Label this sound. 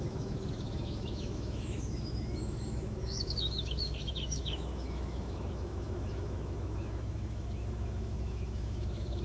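songbird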